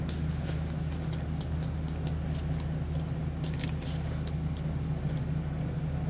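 Light, irregular clicks and ticks of a drawing compass being handled and adjusted, over a steady low hum; the clicks die away about four and a half seconds in.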